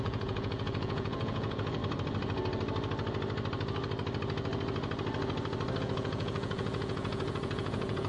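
Inboard engine of a small wooden fishing boat running steadily, with a rapid, even beat.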